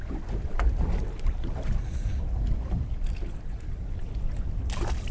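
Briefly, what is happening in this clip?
Wind buffeting the microphone on a small open boat at sea, a steady low rumble.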